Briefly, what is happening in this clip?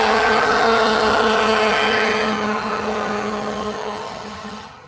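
Fire engine's siren wailing.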